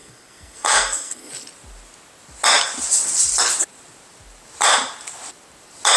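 Golf wedge striking balls off a hitting mat on chip shots: four sharp clicks about two seconds apart.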